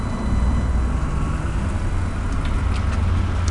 Sound effects > Vehicles
VEHCar-Tascam DR05 Recorder, CU Toyota Highlander, Approach, Stop Nicholas Judy TDC
A Toyota Highlander approaching and stopping.
approach, car, stop, Tascam-brand, Tascam-DR-05, Tascam-DR05, toyota-highlander